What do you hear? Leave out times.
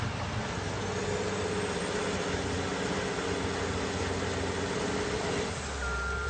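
Caterpillar 980 wheel loader diesel engines working steadily under load.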